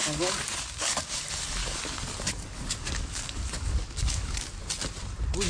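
Hand hoes chopping into stony soil: irregular sharp knocks and scrapes of the blades striking earth and stones.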